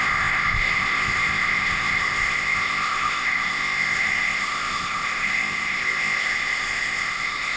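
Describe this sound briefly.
Vintage snowmobile's two-stroke engine running at trail speed, steady with small changes in engine speed as the rider eases off and back on, heard from the sled itself with wind and track noise underneath.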